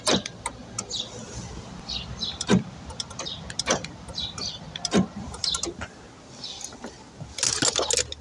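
Remote central locking fitted to a Fiat Albea being worked from the key fob: sharp clicks and clunks from the door lock actuators and the control unit's relay, one every second or two, a quick flurry of clicks about seven and a half seconds in and a loud clack near the end.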